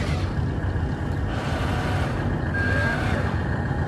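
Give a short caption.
Steady low engine-like rumble from a radio-controlled dump truck as it tips its bed, with a few brief high tones and short pitch glides over it.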